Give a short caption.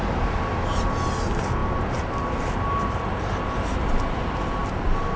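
City street background noise: a steady low traffic rumble.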